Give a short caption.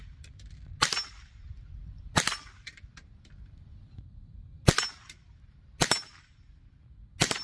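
Scoped .22 LR rifle firing about ten single shots.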